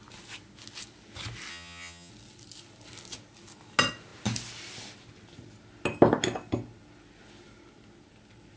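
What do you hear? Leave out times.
Silicone spatula stirring and scraping a stiff cottage-cheese and flour dough in a ceramic bowl, with a few sharp knocks against the bowl.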